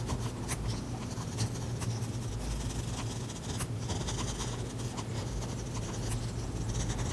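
Mechanical pencil lead scratching on paper in many short, faint sketching strokes, over a low steady hum.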